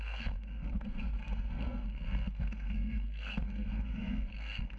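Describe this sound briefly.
Yeti full-suspension mountain bike riding fast down a dirt trail: a steady loud rumble of wind and the knobby rear tyre rolling over dirt, heard close to the back wheel, with frequent short rattles and knocks from the bike over rough ground.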